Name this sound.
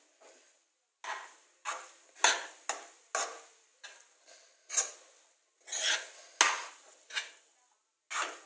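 spoon stirring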